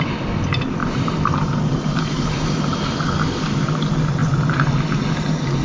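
Cola poured from a plastic bottle into a glass jar over ice, a faint steady pour with the fizz crackling as the jar fills. There is a short click at the start.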